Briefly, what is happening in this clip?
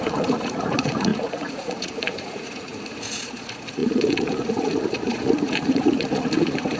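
Underwater scuba breathing.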